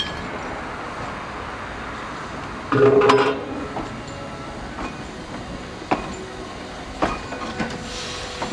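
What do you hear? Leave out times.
Narrow-gauge steam locomotive rolling slowly past, with steam hissing and scattered clanks and clicks of its wheels and running gear.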